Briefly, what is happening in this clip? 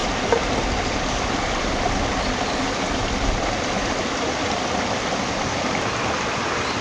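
Steady rush of a running stream in the background.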